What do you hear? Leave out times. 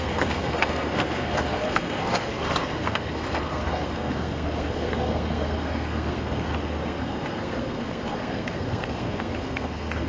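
Ballpark crowd at a baseball game: a steady hum of crowd chatter with scattered shouts and clapping.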